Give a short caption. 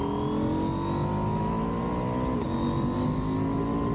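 Motorcycle engine under way.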